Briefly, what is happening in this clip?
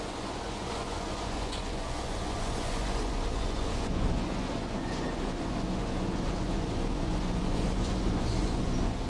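Beam trawler's engine and machinery running with a steady drone and hum.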